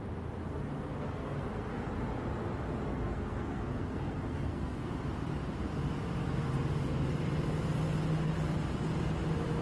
Hamilton Park, Allentown, PA, USA - South Muhlenberg Street
Here you can hear the constant traffic that passes through Hamilton Street, however, you can still hear the Muhlenberg Bell toll even at this distance from the bell tower.